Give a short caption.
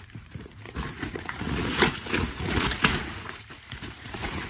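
Bubble-wrap packaging crinkling and crackling as it is handled and opened, with irregular sharp crackles throughout.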